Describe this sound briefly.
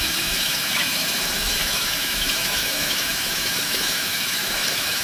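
Kitchen faucet running, its stream splashing over hands and into a stainless steel sink as they are rinsed.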